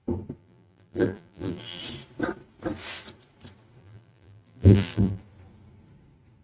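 Scissors cutting through cloth: a series of snips and crunching cuts, the loudest two about five seconds in.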